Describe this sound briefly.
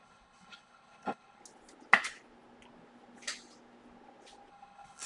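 Light handling noises on a desk: a few short, sharp clicks.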